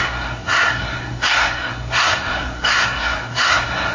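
A woman doing forceful, rhythmic breaths through a wide-open mouth with the tongue stuck out, about three breaths every two seconds. It is a tongue-out breathing exercise in kundalini yoga, meant to push the air out of the lungs.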